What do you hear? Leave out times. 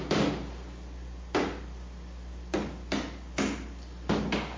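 Hammer striking a wooden stretcher-bar frame at its corners, about a dozen sharp blows at uneven intervals, knocking the tenon joints to bring the frame square.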